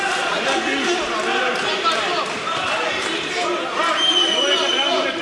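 Boxing-match crowd, many voices talking and shouting at once in a hall.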